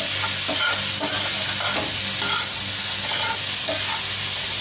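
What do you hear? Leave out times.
Gizzards and onions sizzling in oil in a metal pot on a gas stove, with a steady hiss. A metal ladle clinks and scrapes against the pot as the food is stirred.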